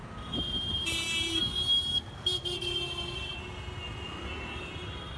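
Road traffic running steadily, with vehicle horns honking over it: a loud, high-pitched horn starts about a second in and sounds for a couple of seconds with a brief break, then fades back into the traffic noise.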